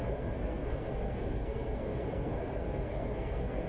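Semi truck cruising at highway speed, heard from inside the cab: a steady low drone of engine and tyre/road noise.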